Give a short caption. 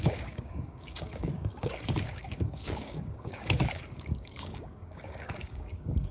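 Rowboat moving across a lake: water lapping and splashing around the hull with irregular knocks, and wind rumbling on the microphone.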